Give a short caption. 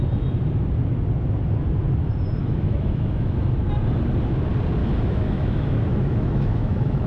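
Steady road noise of a car driving through city traffic: a low, even rumble of engine and tyres with the hum of surrounding vehicles.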